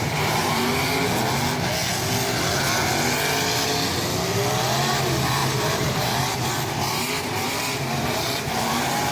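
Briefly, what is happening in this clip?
Several figure-8 stock-car engines racing together, many engines overlapping and revving up and down continuously.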